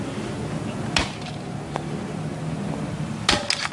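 Sledgehammer blows smashing a plastic CD and its case on the grass: a sharp crack about a second in, then another crack followed closely by a smaller one near the end.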